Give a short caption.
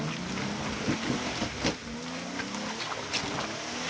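Jeep Wrangler JK engine revving up and down again and again while the Jeep crawls over rocks, with sharp knocks and cracks of rock under the tyres.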